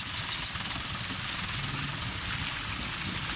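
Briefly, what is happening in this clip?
Water pouring and splashing off a turning wooden irrigation waterwheel, with a low rumble underneath.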